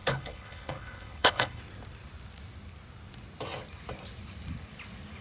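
Raw hanger steaks sizzling as they are laid on a hot charcoal grill grate over direct heat. A few sharp clicks of metal tongs on the grate come near the start, the loudest about a second in.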